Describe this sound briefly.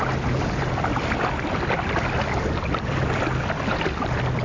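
Outdoor wind on the microphone over open water.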